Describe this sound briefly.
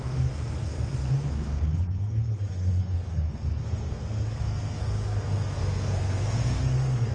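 A 4x4's engine running steadily at low speed, a deep drone with a steady hiss above it.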